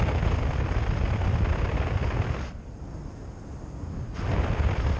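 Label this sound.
wind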